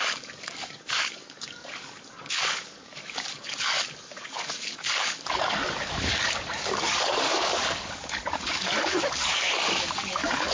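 Muddy water being bailed with a plastic container from a shallow puddle: short splashes of poured water about once a second, then louder, busier sloshing and splashing from about halfway through.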